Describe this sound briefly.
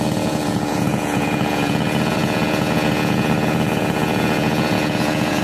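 Two-stroke Ogawa chainsaw with a 22-inch bar running steadily, its engine note holding one even pitch throughout.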